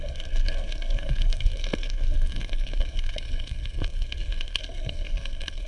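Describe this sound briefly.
Underwater ambience picked up by a camera in its housing: a steady low rumble of moving water with a hiss, dotted with scattered sharp clicks.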